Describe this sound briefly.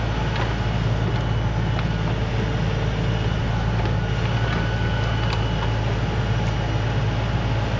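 LS compact tractor's diesel engine running steadily while its backhoe digs around a stump.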